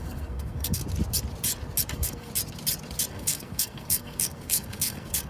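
Hand ratchet wrench clicking steadily, about three clicks a second, as the bolts of a rear brake caliper bracket are tightened.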